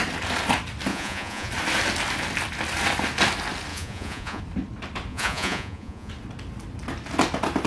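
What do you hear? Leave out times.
A package being torn open by hand: paper, packing tape and plastic wrapping rustling, crinkling and tearing in irregular short crackles.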